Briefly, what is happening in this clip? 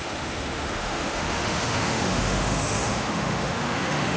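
City street traffic.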